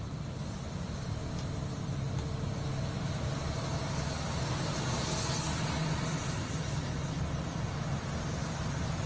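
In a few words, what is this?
vehicle interior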